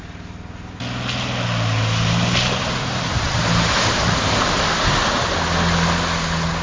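Toyota Tundra TRD Pro pickup driving through a muddy water hole. Water splashes and sprays loudly from its tyres over the hum of its twin-turbo V6 engine. The splashing sets in suddenly about a second in; before that there is only the low engine hum.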